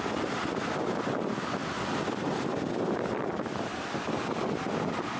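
Fast mountain river rushing over rocks in whitewater rapids, a steady loud roar of water.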